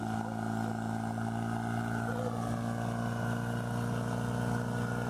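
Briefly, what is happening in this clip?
Portable fire pump engine running at high revs, holding a steady pitch as it drives water through the attack hoses during a firefighting-sport attack.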